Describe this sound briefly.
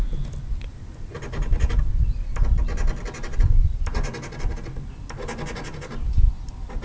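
A coin scraping the coating off a paper lottery scratch-off ticket in short, repeated strokes.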